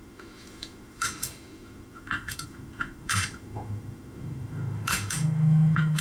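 Scattered light clicks and taps of small tools and parts handled on a phone being taken apart for repair, about eight separate clicks over several seconds, with a faint low hum near the end.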